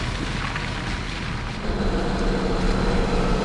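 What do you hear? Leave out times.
Four-wheel-drive ute's engine running low and steady.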